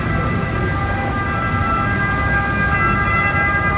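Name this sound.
siren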